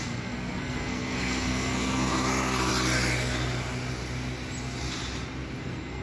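A road vehicle passing by: engine hum and tyre noise swell to a peak about three seconds in, then fade away.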